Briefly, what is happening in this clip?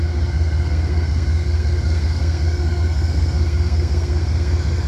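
Amtrak GE Genesis diesel-electric locomotive idling while standing still: a steady, unchanging low drone with a constant hum.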